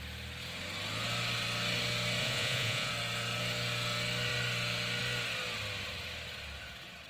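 Tata Ace Gold BS6 engine, running after a coolant refill and air bleed, rising to a raised speed about half a second in, holding it steadily, then dropping back toward idle near the end.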